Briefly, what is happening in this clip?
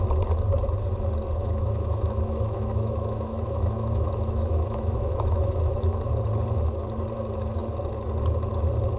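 Steady low rumble of riding a bicycle along a road.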